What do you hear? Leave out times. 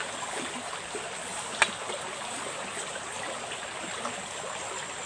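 Shallow river flowing steadily, an even rushing hiss of water. A few sharp clicks stand out from knife work on a green papaya.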